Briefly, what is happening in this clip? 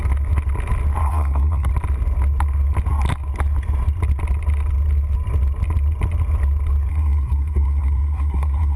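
Mountain bike ride on a dirt trail heard from a camera carried on the bike: a steady low rumble of wind and trail vibration on the microphone, with scattered knocks and rattles as the bike goes over bumps.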